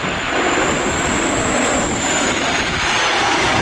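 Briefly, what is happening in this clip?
Airliner engines on a landing approach passing close by.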